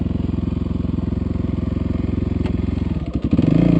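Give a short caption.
Dirt bike engine idling steadily.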